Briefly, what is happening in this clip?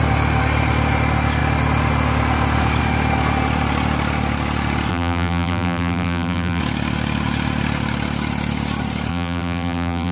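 Small tractor engine running steadily as the tractor drives along.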